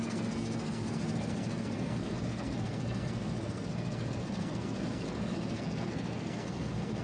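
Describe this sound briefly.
Massey Ferguson 15 feed grinder-mixer running off a tractor's 540 rpm PTO, with the tractor engine and the turning grinder making a loud, steady hum at a constant pitch.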